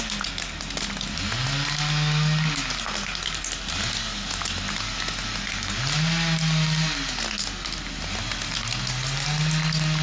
Adomynė, Lithuania, abandoned school
Abandoned school building. Waterdrops from the roof and chainsaw on the other side of the street
Panevėžio apskritis, Lietuva, 26 February 2022, 14:10